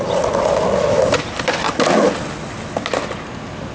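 Skateboard wheels rolling on a concrete path, then a run of sharp clacks of the board on the ground a little over a second in, a brief roll, and one more clack about three seconds in.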